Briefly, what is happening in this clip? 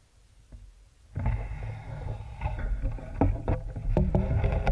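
Underwater camera being hauled up through an ice-fishing hole: water rushing over it and its line and housing knocking and scraping.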